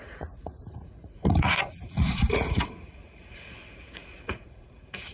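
A phone being handled and set down on a hard floor: two short bursts of scraping and knocking against the floor between about a second and a half and three seconds in, then a couple of faint clicks.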